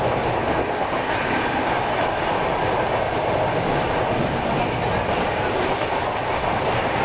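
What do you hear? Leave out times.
Express passenger train running at speed, heard from an open coach doorway: a loud, steady rumble and rush of wheels on the rails.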